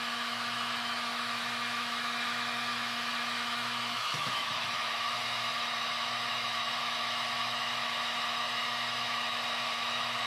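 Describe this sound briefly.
Corded heat gun running steadily, its fan motor giving a constant whir with a high whine. It is blowing hot air to shrink heat-shrink tubing over wires.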